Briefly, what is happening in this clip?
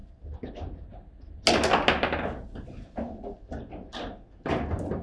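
Table football play: irregular sharp knocks and clacks of the ball struck by the figures and of the rods knocking against the table.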